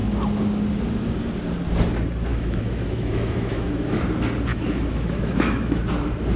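Steady low machinery hum of a gondola cable car station, with a few sharp footfalls and clanks on steel grating stairs.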